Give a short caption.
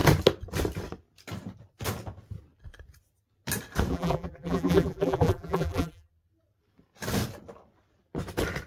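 Small plastic Lego minifigures and pieces being handled and dropped into a box: irregular bursts of clattering and rummaging with sharp clicks, thunks and scrapes, broken by a few short pauses.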